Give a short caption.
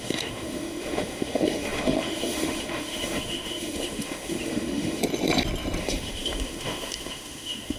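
Footsteps crunching and brushing through dry prairie grass.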